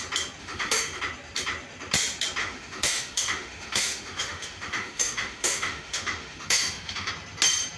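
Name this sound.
hammer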